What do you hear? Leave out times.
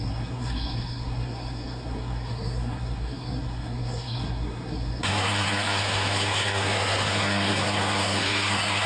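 A vacuum's hose and PVC pipe nozzle sucking up sand and soil.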